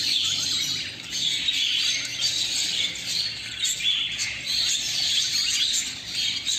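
Caged budgerigars chattering, a constant overlapping mix of chirps and warbles with no pauses.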